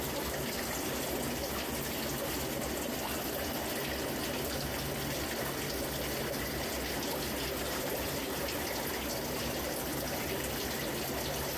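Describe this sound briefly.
Aquarium filter running, with a steady sound of moving water in the tank.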